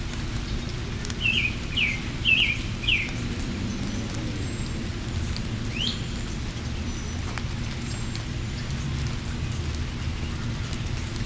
Soundscapes > Nature
Light spring rain and kids and birds MAY 13 2025 vTWO
A nice surprise for me while I was recording in a small, Midwestern USA town. A nice, light shower with small sprinkles supplementing the Robin singing. Occasionally, you will hear kids in the distance playing in a popular local park. The best part of this recording, I think, was when I was actually in the moment with my headphones on recording it. The light rain sprang up, and continued even with a majority blue sky! Hope you enjoy this natural, small-town peaceful soundscape. Recording done on Monday May 13, 2025 using the following equipment: Zoom F4 recorder Lom UsiPro Omnidirectional microphone with furry windscreen